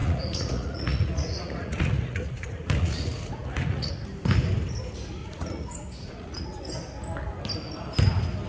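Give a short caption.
A basketball bouncing and dribbling on a hardwood gym floor, sharp repeated thuds that echo in a large hall.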